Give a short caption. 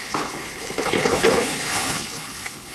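Apple slices sizzling in a frying pan over a gas burner.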